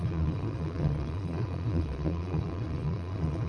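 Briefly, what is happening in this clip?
Siemens iQ 300 front-loading washing machine on a rinse cycle: the drum motor runs with a steady hum and whine while water sloshes through the tumbling laundry.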